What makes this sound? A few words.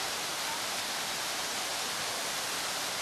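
waterfall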